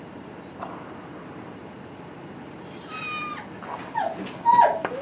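Doberman whining: a run of high whimpers starting about three seconds in, several dropping in pitch. The dog is eager to go at the muskrat it has just killed.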